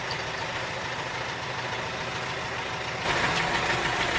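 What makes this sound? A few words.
tractor engine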